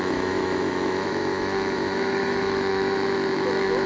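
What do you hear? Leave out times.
.46-size two-stroke glow model-airplane engine on 10% nitro fuel, running steadily.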